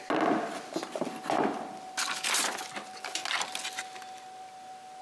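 Four sharp clicks and taps of hard plastic, about a second apart and the first the loudest, as a test light is handled and its probe is put to the fuses of a car's underhood fuse box.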